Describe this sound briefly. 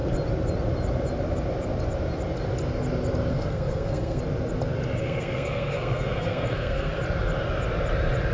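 Steady hum and low rumble around a parked Boeing 787 airliner at the gate, with a faint, fast, high ticking over it.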